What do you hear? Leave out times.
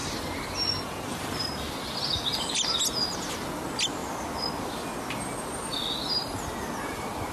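Garden birds chirping and calling, many short high notes scattered throughout.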